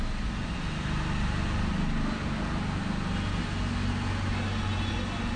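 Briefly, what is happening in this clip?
A low, steady drone like a motor or engine running.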